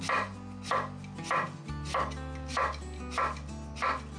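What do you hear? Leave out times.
Kitchen knife slicing a cucumber on a wooden cutting board.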